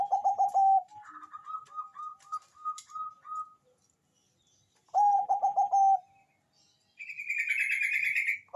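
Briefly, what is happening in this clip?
Bangkok-strain zebra dove (perkutut) cooing.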